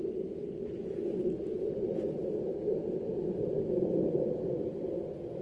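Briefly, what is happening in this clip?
Steady low rushing noise that swells and eases a little in level.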